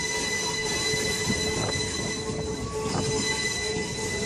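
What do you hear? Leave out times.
Railroad car wheels squealing against the rails while the train rolls, a steady ringing squeal over the running rumble.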